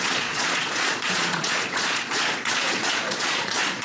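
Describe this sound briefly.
Crowd applauding at length, many hands clapping together.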